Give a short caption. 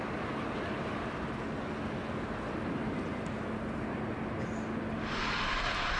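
Jet airliner engines.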